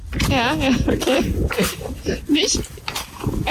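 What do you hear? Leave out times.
A person's voice in short bursts of untranscribed speech.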